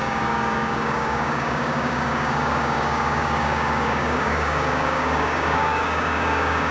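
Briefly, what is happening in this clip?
Rough-terrain crane's diesel engine running steadily.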